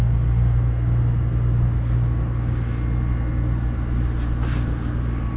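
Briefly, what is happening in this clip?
Steady low mechanical hum.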